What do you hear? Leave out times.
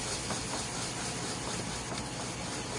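Scrub brush scouring a stainless steel saucepan through a gritty paste of baking soda and cleaner, a steady scrubbing hiss, working at baked-on residue.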